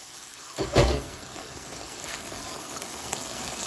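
Chicken karahi simmering in oily gravy in a wok, a faint steady sizzle. There is a brief dull thump about a second in.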